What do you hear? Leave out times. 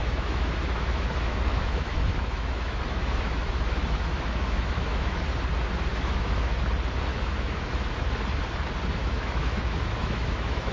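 Steady wind rumble on the microphone over the rush of water from a motor cruiser under way.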